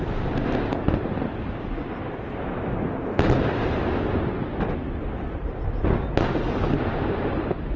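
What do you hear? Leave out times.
Heavy weapons fire and shell explosions on a live-fire range.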